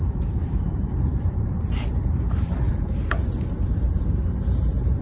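Plastic clothes hangers clicking against a rack as garments are pulled and handled, two sharp clicks about one and a half and three seconds in, over a steady low rumble.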